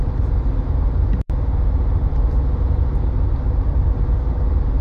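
Steady low background rumble with faint hum, broken once by a split-second dropout about one and a half seconds in.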